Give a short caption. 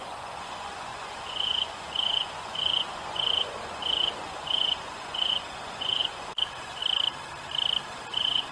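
A cricket chirping at a steady pace.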